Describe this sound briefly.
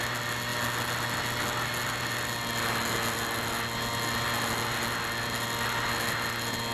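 Radio-controlled model airplane's motor and propeller running steadily, heard from a camera on board the plane: a steady whine whose upper tone wavers slightly in pitch, over a constant hiss.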